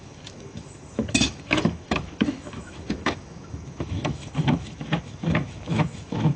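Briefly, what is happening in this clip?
Screw bar clamps being tightened on a glued wood layup.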